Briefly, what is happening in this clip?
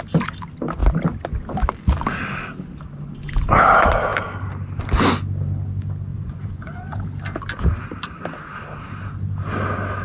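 A hooked bass splashing at the surface beside the boat as it is landed. Scattered clicks and knocks of handling follow.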